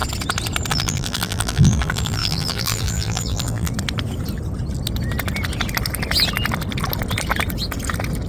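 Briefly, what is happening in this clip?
Mute swan feeding in shallow water at the shore, its bill dabbling and clicking as it picks up seeds, with birds calling in the background.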